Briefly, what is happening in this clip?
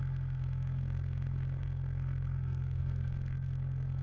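A vehicle running with a steady low drone.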